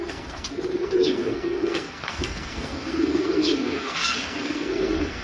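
Domestic pigeons cooing: a run of low rolling coos, one after another.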